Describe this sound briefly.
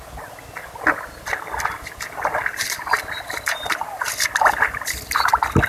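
Barefoot footsteps squelching and splashing through a flooded, muddy rice paddy, getting louder and closer.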